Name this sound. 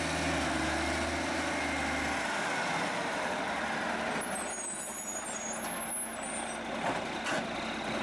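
garbage truck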